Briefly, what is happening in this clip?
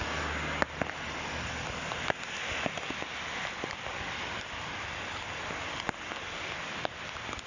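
Heavy rain falling steadily on a road.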